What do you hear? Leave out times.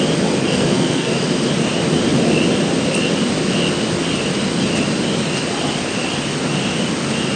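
Distant thunder rolling: a deep rumble that fades slowly.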